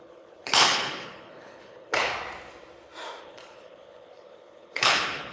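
A man breathing out hard through the mouth: three strong, sharp exhales and a weaker one, each starting suddenly and trailing off, one to two seconds apart. This is a lifter catching his breath after a hard dumbbell set.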